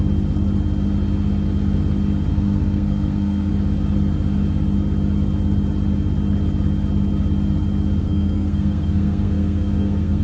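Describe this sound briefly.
Steady low background hum with a faint thin high tone above it, unchanging throughout.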